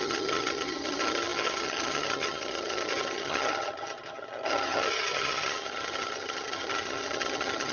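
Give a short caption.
Benchtop drill press boring into a workpiece.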